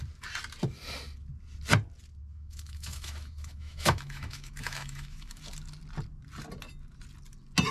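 An onion being prepared with a knife on a cutting board: the dry skin crinkles and tears, with a few sharp knocks of the blade on the board.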